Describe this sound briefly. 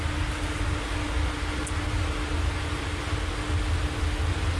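Steady rush of a paint spray booth's ventilation with a low fan hum, as a spray gun hisses out clear coat.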